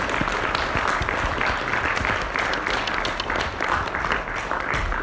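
Audience applauding: many hands clapping at an even level throughout.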